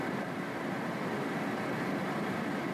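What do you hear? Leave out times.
Steady drone of an aircraft's engines and airflow heard inside the cockpit during the approach descent, unchanging throughout.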